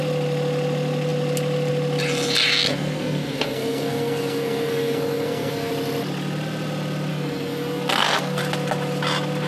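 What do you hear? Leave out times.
Volvo EC20 mini excavator's diesel engine running steadily, with a hydraulic whine that comes and goes as the boom is worked.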